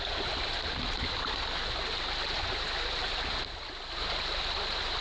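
Steady rushing of a flowing stream, with a single sharp click about three and a half seconds in.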